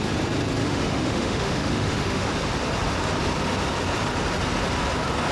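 Steady hum of street traffic, an even noise with no distinct events in it.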